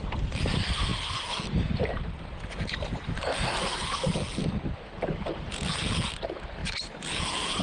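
Strong wind buffeting the microphone, with a fishing reel being cranked in several short spells of whirring as a hooked channel catfish is reeled in.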